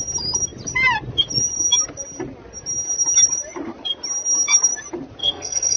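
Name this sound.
boat squeak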